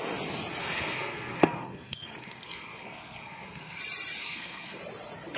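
Aluminium hydraulic hose crimper being handled as its head is opened and the crimping dies are fitted: a sharp metal click about one and a half seconds in, a second click, then a short run of light metallic clinks with a brief high ring, amid handling and rubbing noise.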